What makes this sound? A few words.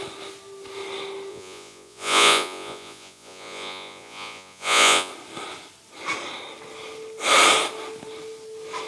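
breathing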